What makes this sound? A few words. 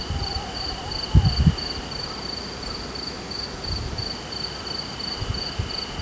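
cricket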